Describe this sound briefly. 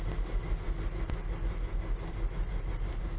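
Diesel-electric locomotive engine (PKP class SU46) running with a fast, even throb as the locomotive moves slowly during shunting, with faint ticking over it.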